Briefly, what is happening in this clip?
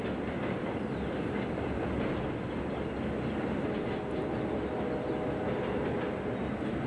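Intermodal freight train of double-stack container cars rolling steadily across a steel deck-truss bridge, a continuous rumble and rattle of wheels and cars.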